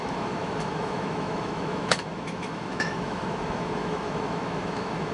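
Steady hum of room fans and air conditioning, with one sharp clink about two seconds in and a few lighter clicks just after, as small hard objects are picked up and handled.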